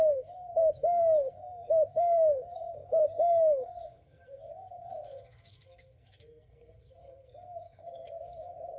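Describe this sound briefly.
Spotted dove cooing.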